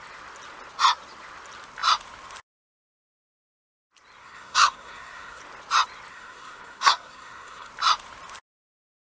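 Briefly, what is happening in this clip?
Egyptian goose calling.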